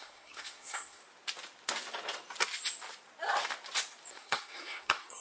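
Basketball being dribbled on an asphalt driveway: a run of sharp bounces, the last few coming about every half second, amid sneaker scuffs on the pavement.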